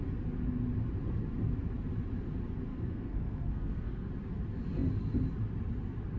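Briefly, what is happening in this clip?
Tobu Skytree Line commuter train running, heard from inside the front car behind the driver's cab: a steady rumble of wheels on rail, with faint tones sliding under it and scattered short clicks and knocks.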